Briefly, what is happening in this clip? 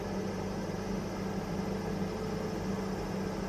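Steady low drone of the diesel machinery on a river work boat, a Hitachi EX1100 excavator digging out the concrete riverbed, with no distinct strikes.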